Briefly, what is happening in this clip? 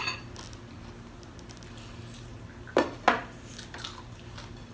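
Chopsticks and spoons knocking and clinking against ceramic soup bowls while two people eat noodle soup, scattered and light.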